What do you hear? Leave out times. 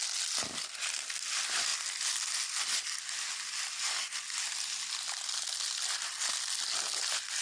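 A white cloth squeezed and rubbed by hand over a twisted-wire bottle brush, making a dense, scratchy crinkling full of small crackles.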